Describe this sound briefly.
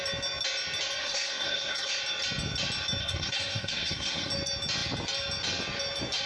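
Hand bells and cymbals being struck fast and without a break, a dense metallic clanging over a steady ringing tone, as played through a Hindu aarti.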